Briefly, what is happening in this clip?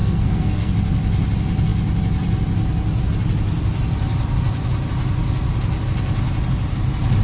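Steady low rumble of engine and road noise inside the cab of a truck driving along the highway.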